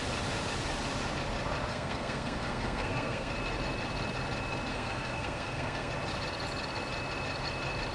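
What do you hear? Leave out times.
Metal lathe running steadily while machining a workpiece for a 3/4 NPT taper thread.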